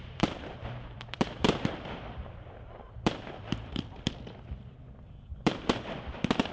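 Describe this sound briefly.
Fireworks display: a rapid, irregular run of sharp bangs from shells being launched and bursting overhead.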